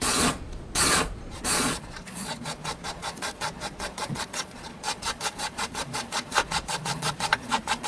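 Hand polishing of a cam lobe on a homemade DOHC camshaft with a flat abrasive bar, abrasive rubbing on metal to smooth the lobe. Three slower strokes come first, then about one and a half seconds in it changes to quick short strokes at about five a second.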